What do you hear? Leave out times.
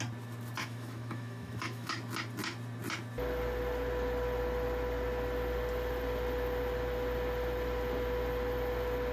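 Garlic being handled and cut on a wooden cutting board: scattered taps and clicks.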